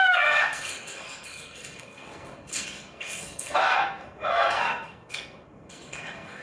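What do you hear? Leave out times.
Blue-and-gold macaw calling.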